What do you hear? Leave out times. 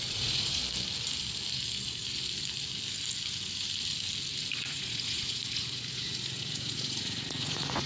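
Cockles in scallion oil sizzling on a wire grill over charcoal, a steady hiss.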